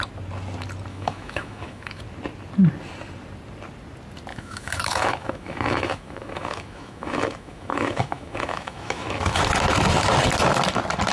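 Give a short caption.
Popworks sweet and salty popped crisps being bitten and chewed close to the microphone.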